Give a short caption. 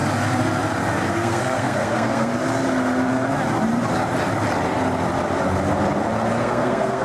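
Several unlimited banger race cars' engines running at once as the pack laps the track, their engine notes at different pitches rising and falling against each other.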